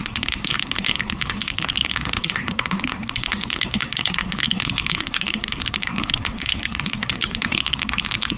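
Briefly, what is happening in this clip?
Continuous fast typing on a TGR x Singa Unikorn mechanical keyboard with a brass plate, lubed 43 Studio Toy switches and GMK keycaps: a dense, irregular stream of key clacks.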